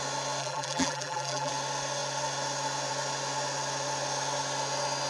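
Wood gasifier's air blower running steadily: a constant hum with an even hiss over it, as it pushes air through the gasifier to feed the flare. A faint tap sounds about half a second in.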